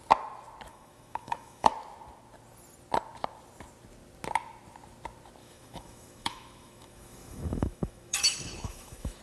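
Metal wrench clicking and clinking on a liquid-tight cord grip as it is worked loose from a pump's level-control housing: irregular sharp clicks, each with a short ring. About seven and a half seconds in comes a duller thump, then a brief rasp.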